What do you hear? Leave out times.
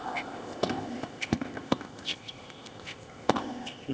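Tennis on a hard court: several sharp, separate knocks of racket strings striking the ball and the ball bouncing, over a faint steady crowd murmur.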